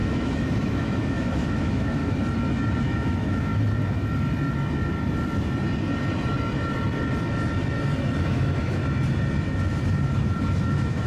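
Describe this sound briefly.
Union Pacific double-stack intermodal train's well cars rolling past: a steady rumble of steel wheels on rail, with steady high-pitched tones held over it.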